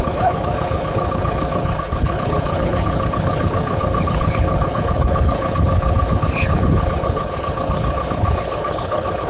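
Heavy diesel engine idling steadily, a low rumble with a steady whine above it.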